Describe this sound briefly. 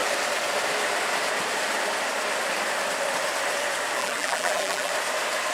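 O-gauge three-rail model trains running: a steady clatter of wheels on the track with electric motor and gear whine that wavers in pitch. The sound shifts abruptly a few times.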